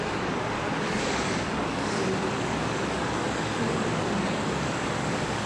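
Steady, even hiss of classroom room noise with a faint low hum, typical of an air conditioner running.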